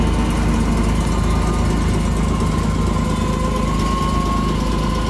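Old electric trams rolling slowly past, a steady mechanical hum and rumble of motors and wheels on the rails.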